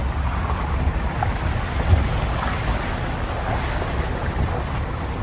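Open Maruti Gypsy safari jeep driving along a jungle track: a steady low rumble from the engine and tyres, with wind rushing over the microphone.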